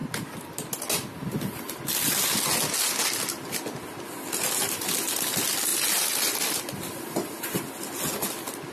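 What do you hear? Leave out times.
Unpacking a plastic toy kitchen set from its cardboard box: crinkling plastic bags and cardboard.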